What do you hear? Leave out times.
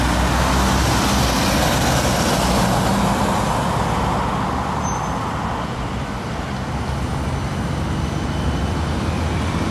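Road traffic passing.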